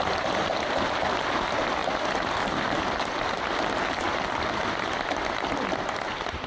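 Audience applause: many hands clapping together in a dense, steady patter that dies away near the end.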